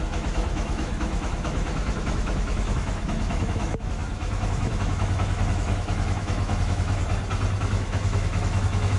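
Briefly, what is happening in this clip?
Yamaha YBR 125's air-cooled single-cylinder four-stroke engine idling steadily, fed from a newly fitted homemade fiberglass fuel tank.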